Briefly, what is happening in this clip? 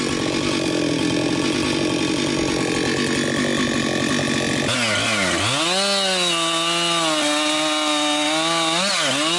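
Husqvarna 592XP two-stroke chainsaw engine running.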